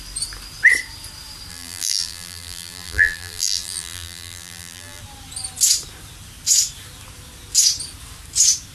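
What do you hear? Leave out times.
Eurasian tree sparrow fledglings giving short, sharp, high begging chirps as they are hand-fed.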